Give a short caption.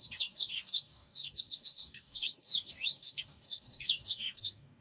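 Yellow-fronted canary singing: phrases of rapid, high trilled notes mixed with short downslurred whistles, broken by brief pauses.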